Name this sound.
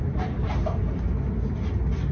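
room tone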